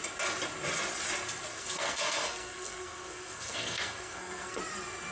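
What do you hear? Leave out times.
Live-steam miniature locomotive standing still and hissing steam.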